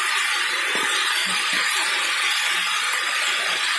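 Shredded cabbage, onion and carrot sizzling steadily in a frying pan: an even hiss.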